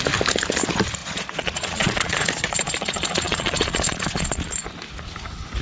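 Close, irregular crackling and rustling of movement through shoreline grass, twigs and mud, a dense run of small clicks that eases after about five seconds.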